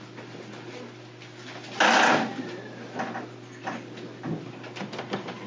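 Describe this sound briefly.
Inside a JR Kyushu 817 series electric train car.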